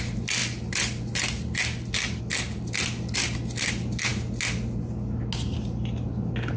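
Pepper grinder being twisted by hand: an even run of short grinding strokes, about two and a half a second, that stops about two thirds of the way through, followed by two last single turns.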